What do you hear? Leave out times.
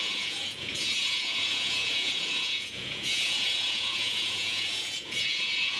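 A steel sword blade being ground to an edge on a spinning abrasive grinding wheel.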